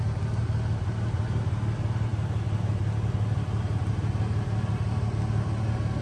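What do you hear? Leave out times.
Toyota 1JZ-GTE twin-turbo inline-six engine idling steadily, a low even hum through the exhaust with no revving.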